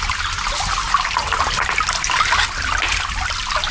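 Shallow stream trickling over stones, with a few small splashes and sharp clicks from hands groping among the stones of the streambed, the sharpest about three seconds in.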